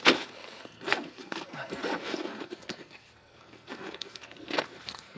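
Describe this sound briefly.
Handling of ice-fishing gear on the ice.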